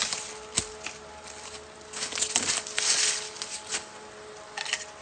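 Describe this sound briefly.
Footsteps crunching on snow and dry leaves and rustling of handled cord and gear.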